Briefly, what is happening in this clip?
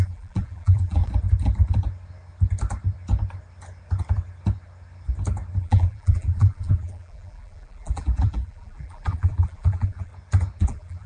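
Typing on a computer keyboard: uneven runs of keystrokes separated by short pauses.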